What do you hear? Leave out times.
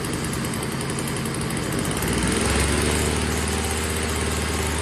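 Yard Machines single-stage snowblower's small two-stroke engine running on freshly mixed 50:1 fuel.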